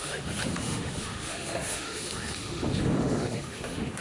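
Wind rumbling on the microphone at an outdoor football pitch, heaviest about three seconds in, with faint distant voices of players and spectators.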